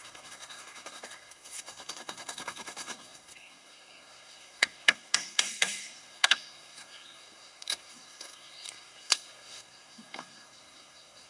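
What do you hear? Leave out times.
Split bamboo slats being handled and fitted onto a bamboo frame.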